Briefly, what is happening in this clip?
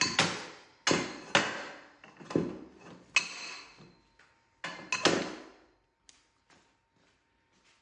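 Steel square tubes clanking against each other and the steel bench as they are gathered and stacked.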